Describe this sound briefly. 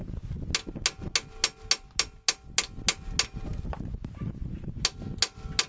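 Hammer blows on a steel bearing driver, seating a new axle bearing into a Dana 35 axle tube.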